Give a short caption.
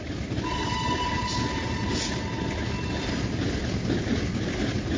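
Electric freight locomotive's horn.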